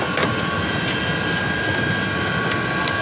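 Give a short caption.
Steady airliner cabin hum, with a few sharp clicks from the seat's side console as it is handled and a storage compartment is opened.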